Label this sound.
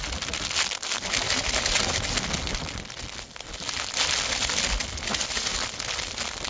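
wind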